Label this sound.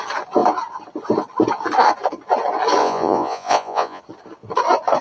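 balloons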